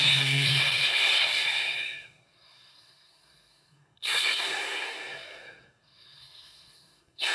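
A man breathing heavily, lying on his back right after a set of leg raises: three long, loud rushes of breath, about three and a half seconds apart, each fading away.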